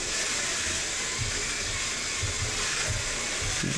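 Slot car running laps on a home road-course track, heard faintly as a steady hiss over low room noise.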